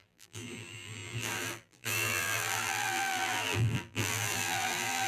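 Power drill driving a large hole saw through a bus floor of bamboo flooring, plywood subfloor and foam insulation. The drill runs loud and steady under load from about two seconds in, stops for a moment about four seconds in, then starts again.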